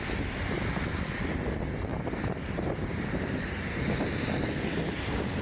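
Wind buffeting the microphone: a steady low, uneven rumble.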